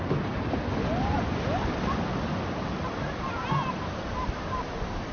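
Low sea waves breaking and washing up a flat sandy shore: a steady rush of surf, with faint distant voices over it.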